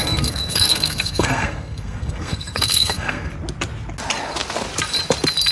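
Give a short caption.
Footsteps crunching on loose volcanic gravel and rock on a steep climb, with scattered sharp clicks and clinks of trekking-pole tips striking stone.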